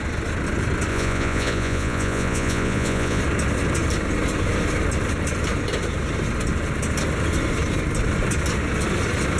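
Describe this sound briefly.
Farm tractor engine running steadily with a rumbling idle while hitched to a round baler.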